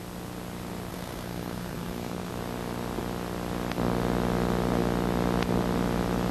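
A steady, even drone with many evenly spaced overtones that gets a little louder about three and a half seconds in, with two faint clicks: one at that point and one about a second and a half later.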